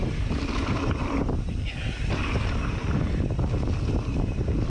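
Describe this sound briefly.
Wind buffeting the microphone over the rumble of mountain bike tyres on a dirt trail, with the bike rattling over bumps.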